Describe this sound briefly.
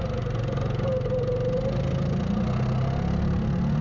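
Yamaha Grizzly 700 ATV's single-cylinder four-stroke engine running steadily while riding along a trail, its pitch rising and falling a little with the throttle.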